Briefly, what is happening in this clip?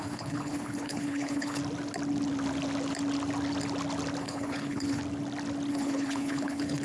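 A small 17-pound-thrust electric trolling motor runs steadily with a constant, even hum, over the rush of water churned up behind the kayak.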